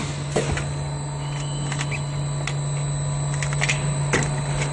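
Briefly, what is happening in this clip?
Powerjet EB25H65S1 extrusion blow moulding machine running with a steady hum.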